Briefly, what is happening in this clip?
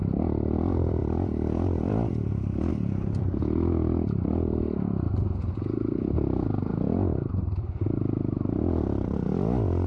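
Enduro dirt bike engine revving up and down repeatedly as it is ridden over a rocky trail, with frequent knocks and clatter from the bike over the rocks.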